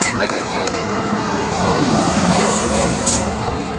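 Street traffic noise in a phone-recorded clip, swelling around the middle and easing near the end, with faint voices.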